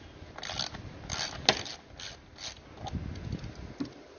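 Ratcheting tap handle clicking in several short runs as a thread tap is cut into a drilled hole in an intake manifold, followed by some dull handling thumps about three seconds in.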